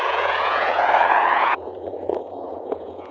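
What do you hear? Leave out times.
AH-1Z Viper twin-turbine attack helicopter flying past: rotor and turbine noise with a swirling, sweeping rise and fall as it passes.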